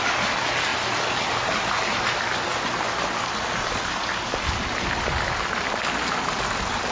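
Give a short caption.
Swimming-pool deck jets and a bubbler fountain splashing into the pool water, a steady patter of many small splashes like rain.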